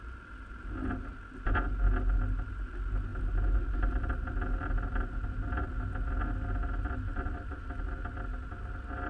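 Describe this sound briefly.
Underwater recording at a creel on the seabed.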